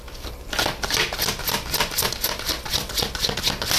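Tarot cards being shuffled by hand: a quick run of crisp card snaps and slaps, about three or four a second, starting a little under a second in, the sharpest one near the end.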